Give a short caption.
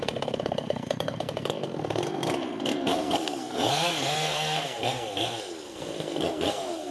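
Two-stroke chainsaw idling.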